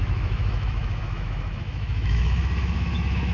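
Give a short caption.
Diesel engine of earthmoving machinery running with a steady low drone.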